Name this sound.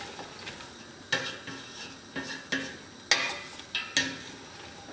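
spoon on pot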